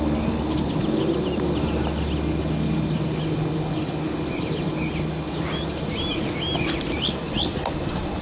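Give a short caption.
Hoofbeats of a pony cantering on arena sand, over a steady low outdoor hum.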